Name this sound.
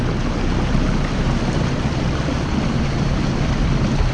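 boat wake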